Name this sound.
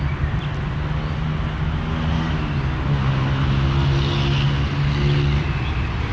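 traffic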